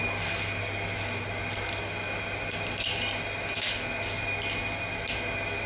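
Steady low hum inside an elevator car, with a faint steady whine above it. A few light clicks and rustles from the phone being handled come through the middle.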